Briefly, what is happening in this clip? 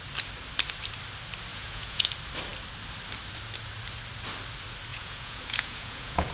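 Scattered light clicks and clinks from a ratcheting screwdriver and its metal bits being handled.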